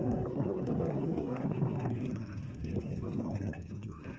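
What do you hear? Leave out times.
A moving vehicle's engine and road noise.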